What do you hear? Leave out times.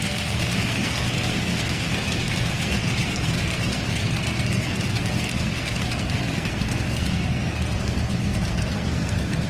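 Model trains running on a layout: a steady mechanical running noise with a low hum underneath.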